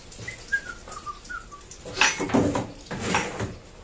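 Handling noises as vacuum-cleaner hose and plastic attachments are moved on a wooden workbench: two rustling, clattering bursts about two and three seconds in. A few short high squeaks come before them.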